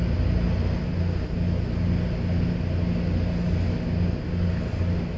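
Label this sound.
hum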